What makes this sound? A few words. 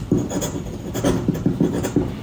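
dip pen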